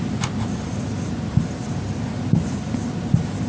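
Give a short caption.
Marker writing on a whiteboard.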